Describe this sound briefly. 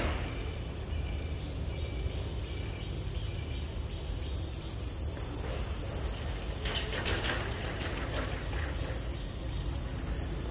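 Insect chorus making a steady, high-pitched pulsing trill.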